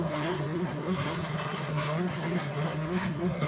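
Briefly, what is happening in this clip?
Many race car engines, Renault Twingo Cup cars among them, revving together at once. Their overlapping notes keep rising and falling, and together they make a collective revving salute.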